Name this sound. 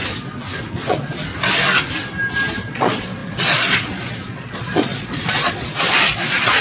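scraping tool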